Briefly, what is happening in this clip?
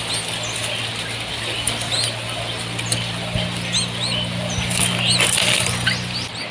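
Yellow-vented bulbul taking off from its nest.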